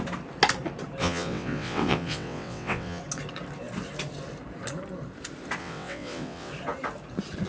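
Chewing kimchi fried rice with wet mouth sounds, and scattered sharp clicks of a spoon against a frying pan.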